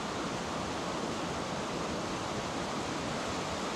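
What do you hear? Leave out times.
Mountain stream rushing through whitewater rapids over boulders.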